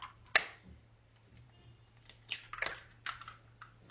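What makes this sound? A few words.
hand mixer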